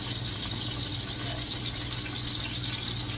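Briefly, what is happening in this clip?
Sausage links sizzling steadily in olive oil in a stainless steel frying pan on low-to-medium heat, with a low steady hum underneath.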